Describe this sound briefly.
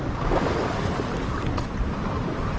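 Wind buffeting the microphone over a steady wash of calm sea against shore rocks.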